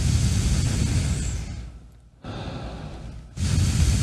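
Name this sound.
breath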